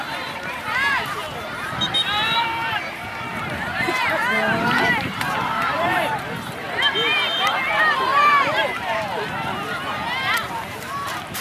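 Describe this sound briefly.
Many voices of spectators and players calling and talking at once across an outdoor soccer field, none of them clear.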